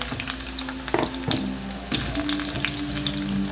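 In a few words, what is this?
frying food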